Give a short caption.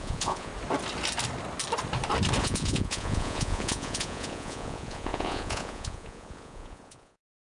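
Wind buffeting the microphone on a yacht under sail in a fresh breeze, in loud, gusty surges with the rush of the sea.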